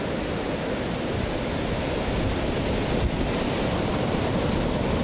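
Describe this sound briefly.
Heavy surf of 7–10 ft hurricane swell breaking and washing around wooden pier pilings.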